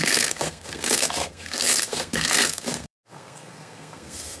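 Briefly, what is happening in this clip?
Hands pressing and squeezing thick slime, a crisp crackling, crinkling sound with each press, repeated over and over.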